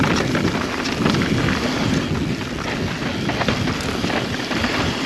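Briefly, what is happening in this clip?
Mountain bike riding a dirt trail, with steady tyre, drivetrain and wind noise throughout.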